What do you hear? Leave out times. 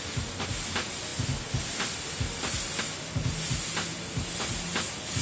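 Airbrush spraying paint while lettering a name on a T-shirt, its hiss coming in many short bursts as the trigger is worked stroke by stroke.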